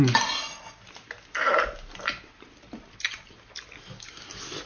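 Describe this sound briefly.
Spoons scraping and clicking against ceramic plates in many short, separate strokes, with chewing and mouth sounds between them.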